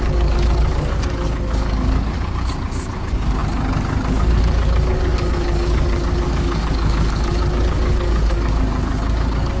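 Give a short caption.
Ursus C-360 tractor's four-cylinder diesel engine running steadily under load, heard from inside the cab as it pulls a mounted plough deep through the soil. It is working hard but keeps pulling.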